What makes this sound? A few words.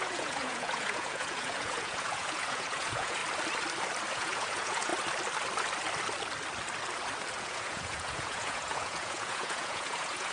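stream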